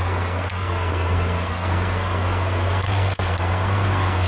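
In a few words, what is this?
bird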